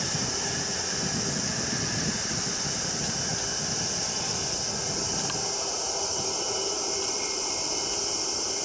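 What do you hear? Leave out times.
The four GP7200 turbofan engines of an Airbus A380-861 at takeoff thrust: a steady high-pitched whine over a low rumble as the jet rolls down the runway and climbs away.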